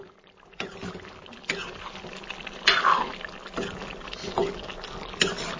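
Water being poured into an aluminium wok of frying chicken, splashing over the meat, while a steel ladle stirs and knocks against the pan now and then.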